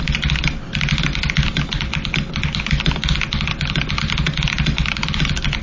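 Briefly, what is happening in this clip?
Fast, continuous typing on a KBD67 Lite mechanical keyboard with KTT Chalk linear switches (polycarbonate top, nylon bottom housing), PBT keycaps, a polycarbonate plate, plate silicone and case foam.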